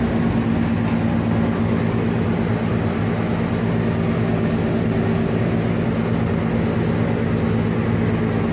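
Steady mechanical hum of a running fan or motor, holding a few constant low tones over an even hiss.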